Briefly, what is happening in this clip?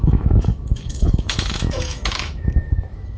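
Hands handling plastic and metal parts: irregular clicks, knocks and a ringing metal clink as a plastic spot-welder pen is fitted onto its metal mounting bracket.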